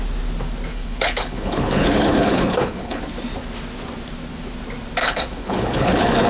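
Janome sewing machine stitching a jacket sleeve seam in two short runs, each about one to two seconds long and ending in a sharp click as the machine stops. There are a few softer clicks just before each run starts.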